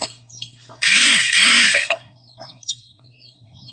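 Ring-necked parakeet giving two loud, harsh calls in quick succession about a second in, each rising then falling in pitch.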